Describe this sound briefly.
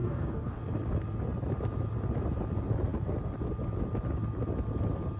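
Outboard motor pushing a small Terhi 415 open boat along at speed, running steadily, with wind and water rushing past.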